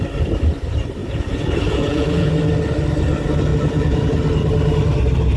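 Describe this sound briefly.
Classic cars driving past on a road, their engines running and growing louder.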